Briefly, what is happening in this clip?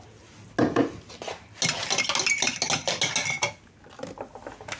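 A metal spoon stirring tomato paste into water in a plastic measuring jug, in several bouts of quick scraping and clinking against the jug.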